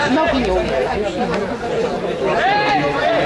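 Several people talking and calling out over one another, with a louder, higher-pitched shout about two and a half seconds in.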